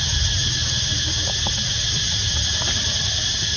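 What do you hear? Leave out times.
A steady, high-pitched chorus of insects, with a faint low rumble underneath.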